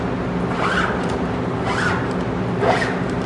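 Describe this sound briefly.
Squeegee scraped across a screen-printing mesh screen in about eight short, separate swipes, working plastisol ink through a clogged letter of the stencil. A steady low hum runs underneath.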